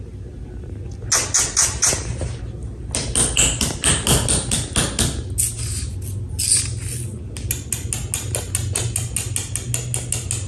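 A kitten grooming, licking its paw: quick rhythmic licking strokes, about five a second, in several runs with short pauses between them.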